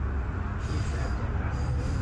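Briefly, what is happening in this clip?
MTR M-train electric multiple unit gathering speed out of a station.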